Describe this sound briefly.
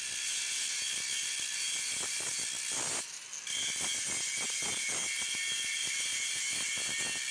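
Handheld angle grinder grinding a steel pipe: a loud, steady, high-pitched whine with the hiss of the disc on metal, broken by three brief gaps.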